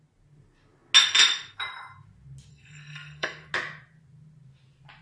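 A spoon clinking against a mixing bowl while a yogurt-and-spice marinade is stirred. Three quick ringing clinks come about half a second in and two more around three seconds in, with softer scraping between.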